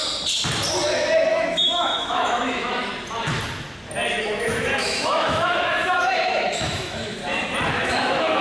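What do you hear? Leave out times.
Basketball bouncing on a hardwood gym court during play, with players' voices calling out and echoing in the large hall.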